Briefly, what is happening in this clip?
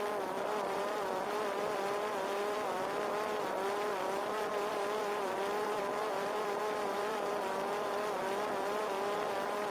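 Parrot Disco fixed-wing drone's electric motor and pusher propeller running steadily in flight, a whine whose pitch wavers slightly up and down, over a steady hiss of rushing air.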